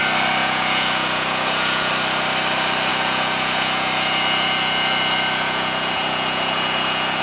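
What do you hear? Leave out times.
Small petrol engine on a wheeled trolley running steadily, driving a motorcycle's front wheel at high speed to lap the high spot out of its drum brake with fine grinding paste on the shoes.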